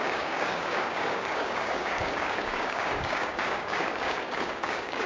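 Studio audience applauding: many hands clapping at once in a steady, even round of applause.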